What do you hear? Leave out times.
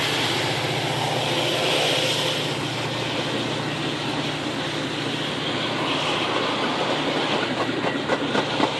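Metra F40PH diesel locomotive passing close.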